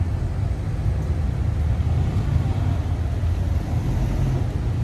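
Street traffic: cars idling and creeping along in a queue, a steady low rumble.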